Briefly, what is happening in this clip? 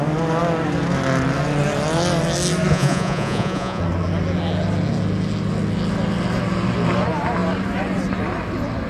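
Autocross race cars running on a dirt track, their engines repeatedly revving up and dropping back as they accelerate and lift off through the course.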